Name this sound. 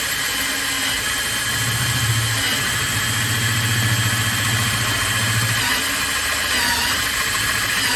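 power drill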